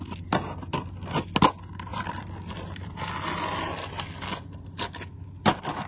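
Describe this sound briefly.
Fingerboard riding and doing tricks on an ice chest lid: irregular sharp clacks of the small board popping and landing, with the scrape and roll of its wheels between them.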